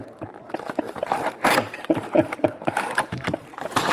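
Hands unpacking a trading-card box: cardboard boxes knocking and sliding as they are set down and stacked, with plastic shrink-wrap crinkling. Two louder rustling bursts come about one and a half seconds in and near the end.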